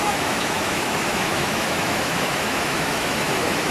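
Muddy floodwater rushing through a street in a steady, unbroken roar of water.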